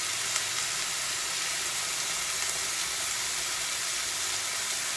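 Chicken breasts frying in a cast iron skillet: a steady, even sizzle.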